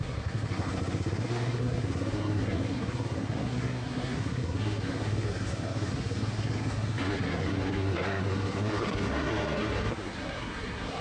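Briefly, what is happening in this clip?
Street traffic: motorbike engines running and passing.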